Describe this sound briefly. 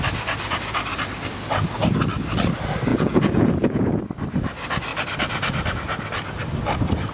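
Blue Staffordshire bull terrier panting hard and rhythmically close to the microphone.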